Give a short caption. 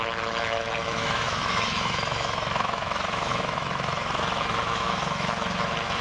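Westland Lynx twin-engine military helicopter flying low, its main rotor and turbines running steadily.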